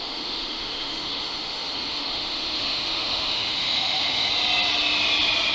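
An SBB RABe 523 (Stadler FLIRT) electric multiple unit pulling in and slowing. Its high whine sinks slowly in pitch and grows steadily louder as it approaches.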